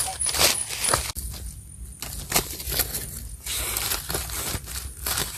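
Dry leaf litter rustling and crackling while a knife blade scrapes and clicks in the soil to dig out a wild egg mushroom: a string of short, irregular clicks and crackles.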